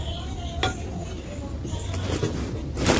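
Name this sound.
plastic bag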